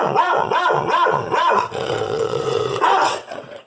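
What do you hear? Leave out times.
A dog barking and growling at a black bear, almost without pause, in long runs broken by a few short gaps.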